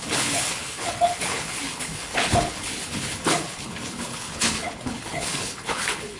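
Supermarket checkout scanner beeping, several short beeps at an uneven pace, mixed with knocks and clatter from goods being handled at the till.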